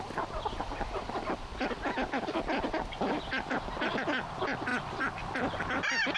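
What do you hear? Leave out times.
A mixed flock of ducks and chickens calling as they forage: frequent short duck quacks and hen clucks throughout.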